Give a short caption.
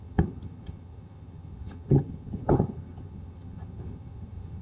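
Zirconium Metal Toys DZ Top D clicker fidget clicking through its detents as its two bars are turned against each other by hand. The sharp metal clicks come in irregular clusters of several in quick succession, with short pauses between.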